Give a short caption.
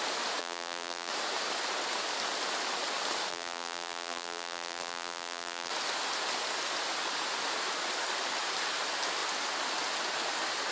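Heavy rain falling steadily on a palm-thatched roof and the sandy ground around it, an even hiss with a few sharper drips here and there.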